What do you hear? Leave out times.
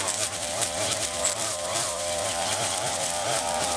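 Backpack brush cutter with a nylon-cord trimmer head running at high revs, its small engine buzzing steadily while the spinning cord cuts wet grass.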